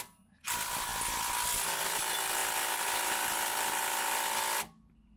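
Small 3/8-inch impact wrench hammering on a seized 15 mm sway-bar bolt that does not break loose. It runs briefly at the start, stops, then runs again for about four seconds before cutting off sharply.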